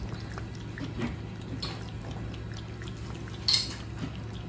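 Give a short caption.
Ragamuffin cat lapping liquid from a small ceramic bowl: soft, irregular wet clicks of the tongue, with a few louder ticks.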